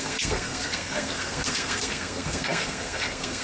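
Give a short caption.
Scattered small metallic clicks and scrapes of a flathead screwdriver backing out the cover-plate screws on a Sherwood raw-water pump.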